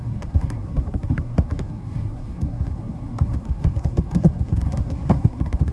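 Computer keyboard being typed on, an irregular run of key clicks as a short phrase is entered, stopping about a second before the end.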